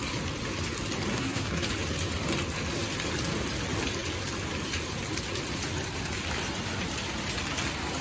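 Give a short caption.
Hailstorm with heavy rain falling steadily on paving and a garden, a constant hiss broken by scattered sharp clicks of hailstones striking.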